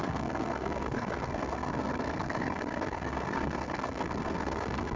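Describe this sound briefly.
Helicopter cabin noise in level flight: the engine and rotor drone steadily, with a faint steady whine laid over it.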